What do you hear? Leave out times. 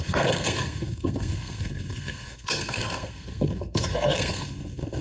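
Seasoned, cut turnip roots being stirred in a cooking pot with a utensil, which scrapes and clinks against the pot at uneven intervals.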